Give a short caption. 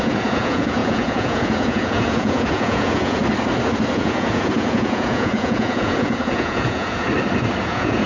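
Level-crossing warning bell ringing in a steady repeated clang. The sound builds as a JR 285 series sleeper train approaches.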